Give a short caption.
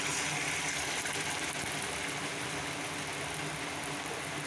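Batter-coated bitter gourd leaf fritters deep-frying in hot oil in a kadai.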